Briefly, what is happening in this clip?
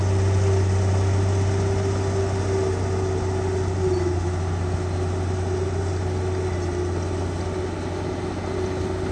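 Heavy diesel engine of a Komatsu bulldozer running continuously, a deep steady drone with a higher steady tone over it; the engine note shifts abruptly a few times.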